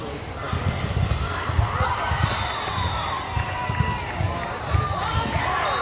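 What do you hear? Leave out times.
Indoor volleyball play: a volleyball struck in passes, sets and hits, and sneakers squeaking briefly on the sport court, over constant talking and calling from spectators and players.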